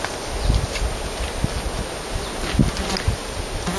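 A flying insect buzzing close by, over irregular low rumbling thumps, with one sharp click about three seconds in.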